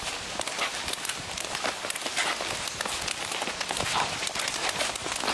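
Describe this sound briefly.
Rapid, irregular smacks of hands and forearms striking and blocking in Wing Chun partner drills, several pairs at once, the slaps overlapping into a dense patter.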